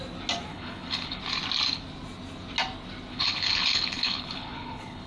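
Ice cubes clinking and clattering as they are dropped into a steel mixer-grinder jar of curd and milk: a few sharp clinks and two short spells of rattling.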